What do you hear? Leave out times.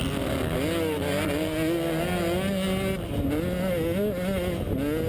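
Yamaha YZ125 single-cylinder two-stroke motocross engine ridden hard, its pitch constantly rising and falling as the throttle is opened and rolled off, picked up close from the rider's helmet camera.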